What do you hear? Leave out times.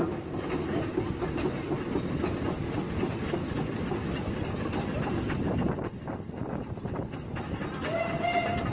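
Steam traction engine and steam rollers passing slowly on a road: a steady mechanical rumble and clatter from the engines and their iron-rimmed wheels.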